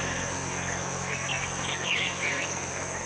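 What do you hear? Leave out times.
Forest ambience: a steady high insect drone with scattered short bird chirps.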